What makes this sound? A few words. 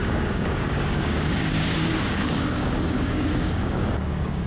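vehicle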